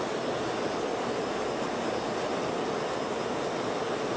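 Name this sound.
jet aircraft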